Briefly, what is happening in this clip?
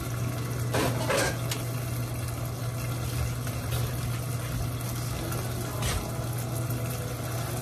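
Tomato sauce simmering in a stainless steel saucepan on a gas stove, under a steady low hum.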